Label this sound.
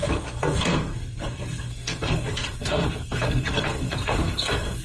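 spatula on pan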